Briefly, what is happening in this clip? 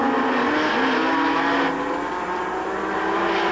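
A pack of dirt-track stock cars racing past, their engines running hard with several engine notes overlapping and rising and falling.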